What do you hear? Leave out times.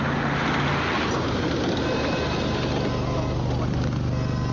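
Ride-on miniature railway train running along the track: a steady rumble and clatter of the wheels on the rails with a steady low hum underneath.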